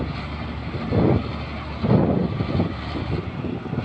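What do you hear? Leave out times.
Komatsu crawler bulldozer driving, its diesel engine running under a dense, rapid clatter from the steel tracks.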